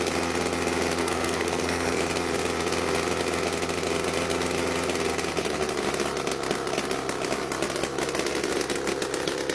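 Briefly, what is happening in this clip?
Small engine of a homebuilt single-seat helicopter running steadily just after starting, a rattly mechanical drone.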